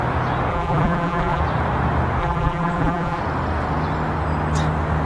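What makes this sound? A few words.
ambient noise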